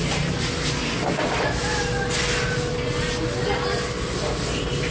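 A paper tissue rubbing in repeated wiping strokes over the glass surface of an LCD panel, with a brief louder knock about one and a half seconds in. A faint steady hum runs under it from shortly after that.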